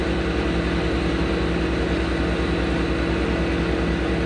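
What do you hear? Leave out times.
Bobcat skid-steer loaders' diesel engines running steadily.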